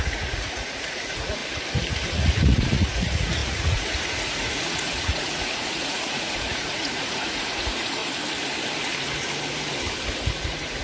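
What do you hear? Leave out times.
Shallow stream of hot-spring water running steadily over mud and stones in snow.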